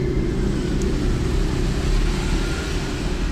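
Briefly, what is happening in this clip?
Steady low rumble of background noise.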